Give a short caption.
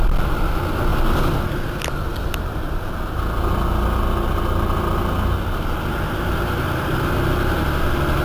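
Mercedes-Benz O405 N city bus diesel engine running with a steady low rumble.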